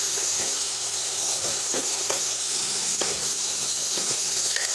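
Chicken pieces and sliced mushrooms frying in a kadai, a steady sizzle.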